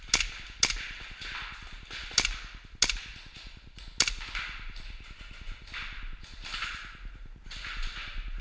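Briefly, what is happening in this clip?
Airsoft guns firing single shots.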